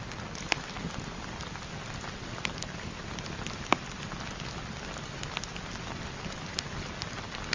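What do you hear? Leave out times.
Rain and fireplace ambience: a steady hiss of rain with scattered sharp crackles and pops throughout.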